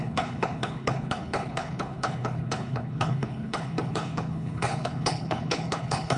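Knee mill table traversing, a steady low hum with even ticks about five a second, as the vise jaw is run along a drill shank held in the spindle collet to check that the vise is square to the table travel.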